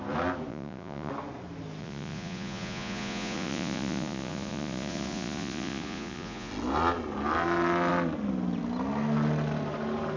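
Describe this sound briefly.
AJ Laser radio-control aerobatic model plane's engine and propeller running through manoeuvres, the pitch swooping up and down again and again as the throttle and the plane's passes change.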